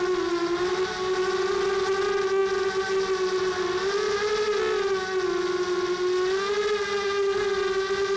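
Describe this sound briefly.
Electric motors and propellers of a small FPV model aircraft, picked up by its onboard camera: a loud, steady, high hum that wavers slightly up and down in pitch as the throttle shifts.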